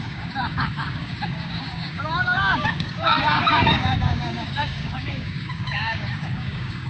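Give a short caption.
Distant shouts and calls of footballers across an open field, several overlapping voices.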